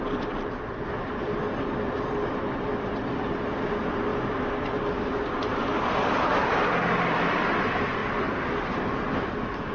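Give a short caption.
Bicycle riding along pavement.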